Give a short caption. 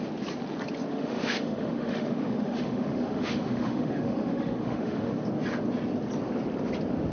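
A boat's engine drones steadily while the boat sits offshore, with sharp clicks and knocks of fishing tackle and gear handled on deck scattered through. Indistinct voices can be heard under it.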